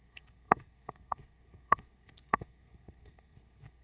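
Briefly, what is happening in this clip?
Scattered short, sharp clicks, irregularly spaced.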